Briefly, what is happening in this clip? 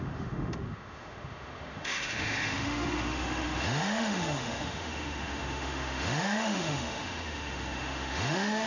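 Kawasaki Balius-II's 250 cc inline-four running through its stock exhaust.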